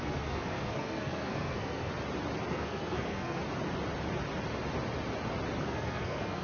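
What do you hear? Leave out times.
Waterfall: falling water rushing steadily and evenly, with no breaks or separate events.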